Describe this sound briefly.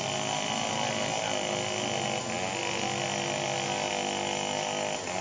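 A steady motor-like drone with several held tones that waver slightly now and then.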